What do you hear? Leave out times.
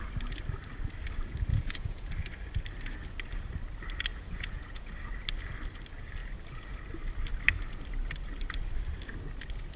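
Underwater sound picked up by a submerged camera in its housing.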